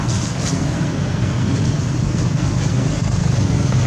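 Steady outdoor background rumble and hiss, with a few faint ticks.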